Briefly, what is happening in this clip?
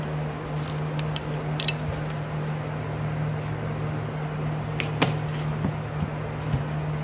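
Electrical cords and a metal alligator clip being handled on a bench: light rustling and scattered small clicks over a steady low hum.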